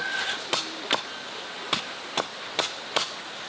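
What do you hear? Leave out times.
Bamboo stakes being knocked into the pond bank.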